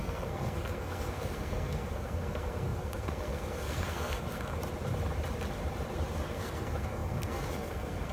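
Steady low hum of a room heater running, with a few faint ticks as the metal hook-and-eye clasps of a waist trainer are worked closed.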